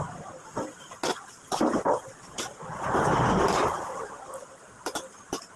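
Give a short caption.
Eating at a table: a metal spoon and fork clink and scrape against a plate several times in short sharp clicks.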